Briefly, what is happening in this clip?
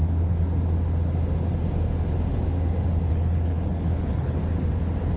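Steady low drone of an airliner cabin in flight: engine and airflow noise heard from inside the cabin.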